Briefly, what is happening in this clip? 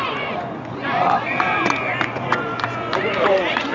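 Several voices shouting over one another as rugby players contest a ruck.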